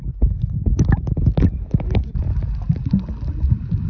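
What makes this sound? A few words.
underwater water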